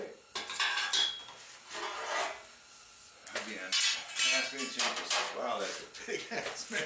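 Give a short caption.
Steel bar stock clanking and scraping on a steel welding table, broken by three bursts of wire-feed (MIG) welding.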